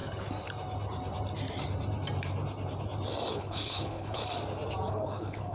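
A person slurping beef noodles from a bowl: three slurps in quick succession a little past halfway. Before them come a few light clicks of chopsticks and a spoon against the bowl.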